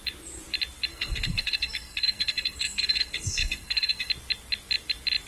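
Ecotest Terra radiation dosimeter chirping out short high beeps, several a second at irregular spacing, one for each detected gamma quantum; the radiation background reads about ten times the norm. Two faint low thumps come from handling.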